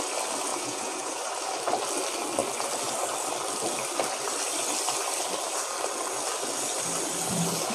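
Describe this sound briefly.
Raw mutton pieces sizzling steadily in hot mustard oil in a kadhai over a high flame, stirred with a wooden spatula.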